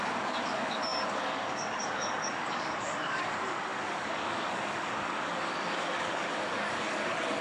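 Steady outdoor background noise with faint distant voices, and a few short high chirps between about one and two and a half seconds in.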